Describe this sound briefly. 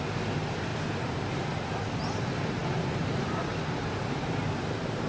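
Outdoor ambience.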